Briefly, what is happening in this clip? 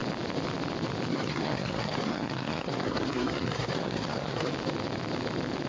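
Steady jet engine and airflow noise inside an airliner's passenger cabin during the climb after take-off, an even rush with no changes.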